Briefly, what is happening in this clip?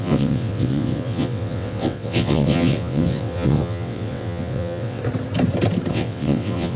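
Typing on the ASUS ROG Zephyrus G14 laptop's keyboard: an irregular run of light key clicks with a few louder taps, over a low steady hum.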